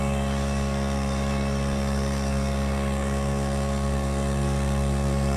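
A fishing kayak's motor running at a steady cruising speed, making a constant drone that does not change pitch.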